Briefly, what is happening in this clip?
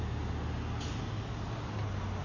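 A steady low mechanical hum under an even wash of outdoor noise.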